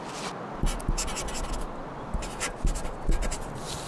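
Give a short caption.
Pen scratching on notebook paper in three bursts of writing, with a few low thumps in the pauses between them.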